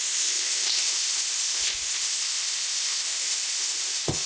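Sliced onions cooking in a little butter in a pan, a faint steady sizzle with a few light clicks.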